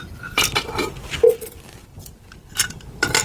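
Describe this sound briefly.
Steel ladle and small steel oil jug clinking against a kadhai as oil is poured in: a series of separate sharp metallic clinks.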